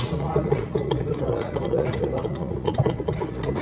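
Metal spoon stirring coffee in a glass, clinking against the sides many times at an uneven pace.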